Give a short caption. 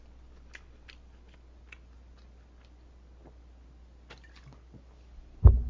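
Close-miked chewing of fried chicken: soft, scattered crunches and wet mouth clicks.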